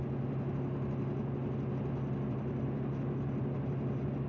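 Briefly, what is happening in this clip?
Interior drone of an MCI D4500CL coach at highway speed: its Cummins ISM straight-six diesel and Allison automatic transmission running steadily under heavy tyre and road noise, heard from inside the cabin.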